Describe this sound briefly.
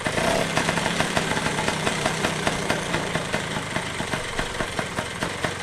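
1974 Vespa Rally 200's single-cylinder two-stroke engine being kick-started: a few knocks of the kick-start.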